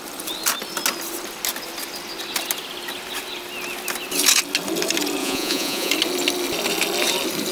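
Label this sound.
machete on bamboo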